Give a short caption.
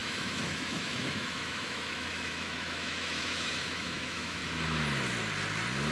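Deutz-Fahr tractor engine running steadily under load while pulling a McHale F5500 round baler through straw, growing louder as it approaches.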